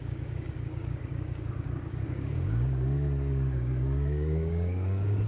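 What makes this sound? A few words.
motorcycle engine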